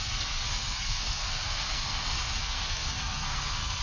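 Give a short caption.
Chopped chicken and peppers sizzling in a heavy skillet over a portable gas stove turned up high, a steady hiss over a low rush of burner flame.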